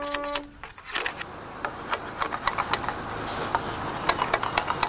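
Machete blade scraping along a bamboo fishing pole in short, repeated strokes, a few a second, shaving off splinters and rough spots.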